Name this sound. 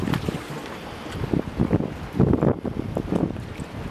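wind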